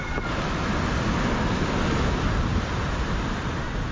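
Steady rushing noise of wind on the microphone and surf on the beach.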